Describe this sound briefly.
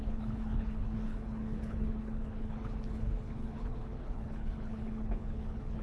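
Steady low drone of a large Great Lakes freighter's engines, a constant hum over a deep rumble.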